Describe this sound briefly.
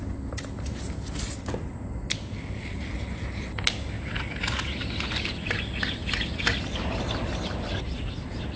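A sharpening stone rubbed back and forth over the steel top of a lathe's compound slide, stoning it flat, with a rasping scrape over a low steady rumble.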